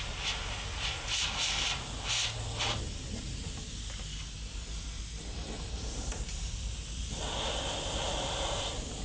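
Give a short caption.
Iwata Eclipse HP-CS gravity-feed airbrush spraying thinned water-based paint: a steady hiss of air and paint.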